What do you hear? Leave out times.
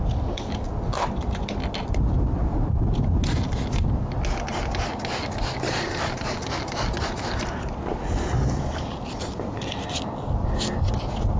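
Water spritzed from a trigger spray bottle onto a car's painted fender, with scattered clicks and a short hiss of spray.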